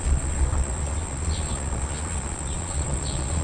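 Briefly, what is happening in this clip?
Outdoor background: a steady high-pitched insect trill with a few faint short bird chirps, over a low rumble.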